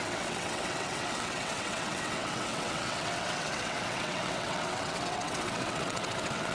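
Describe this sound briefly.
A group of two-stroke mopeds running together, with single mopeds pulling away one after another, their small engines buzzing and revving up in several rising whines over the steady din of the others.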